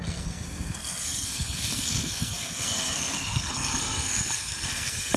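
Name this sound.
engine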